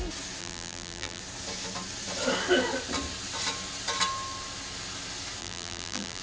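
Mushrooms sautéing in oil in a pan, sizzling steadily, with a spatula stirring and scraping against the pan in a run of strokes about two to four seconds in.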